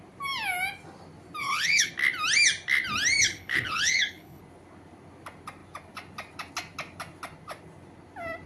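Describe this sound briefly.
Alexandrine parakeet calling.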